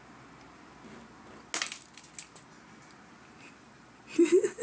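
A dry Ruellia tuberosa seed pod bursts open on contact with water with a single sharp snap about two seconds in, followed by a few lighter ticks. Near the end comes a short burst of giggling.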